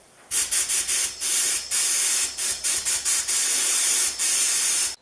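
Sandblaster nozzle spraying abrasive at low pressure onto a nickel-plated part, a loud hiss in a run of short bursts with brief gaps. It starts about half a second in and cuts off near the end.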